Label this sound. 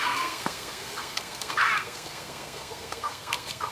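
chicken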